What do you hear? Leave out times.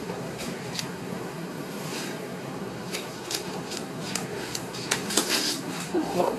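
Scattered sharp clicks and taps from an African grey parrot moving about a tabletop.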